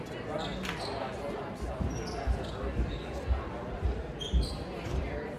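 A basketball being bounced on a hardwood gym floor, regular bounces about two a second starting about one and a half seconds in, over the chatter of a gym crowd.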